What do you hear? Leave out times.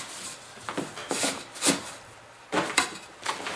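Gear-handling noise from a nylon hunting backpack: fabric rustling with a series of sharp clicks and knocks, including a brief metallic ring, as an insulated metal water bottle is pushed into a side pocket and the pack's buckles are fastened.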